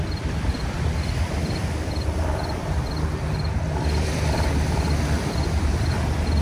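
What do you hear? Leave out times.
Seaside ambience: a steady low rumble of wind on the microphone and gentle surf.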